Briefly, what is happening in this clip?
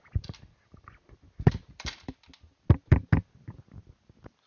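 Microphone handling noise: a series of irregular knocks and thumps as the microphone is gripped and shifted on its stand.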